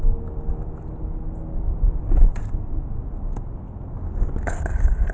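Steady low rumble, with a few sharp clicks and knocks about two and a half seconds in and again near the end.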